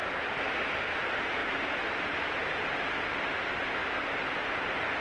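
A steady, even hiss with no pitch, rhythm or separate events.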